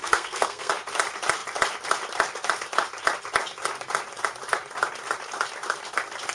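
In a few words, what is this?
applause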